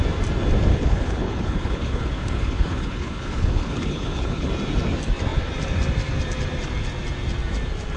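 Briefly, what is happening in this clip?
Motor scooter riding along a concrete road.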